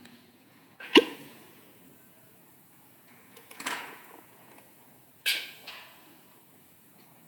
Soundscapes > Indoors
The UPF Library - Later at Night
A recording from sitting in a quiet part of the UPF library later at night.
Library, quietBarcelona, UPF